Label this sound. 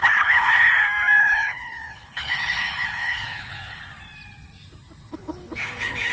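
rooster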